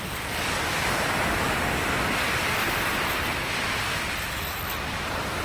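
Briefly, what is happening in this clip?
Sea surf breaking and washing up a sand beach.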